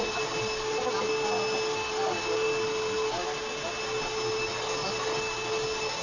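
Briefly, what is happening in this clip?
Dirt Devil upright vacuum cleaner running steadily with a constant whine, pushed back and forth over a rug.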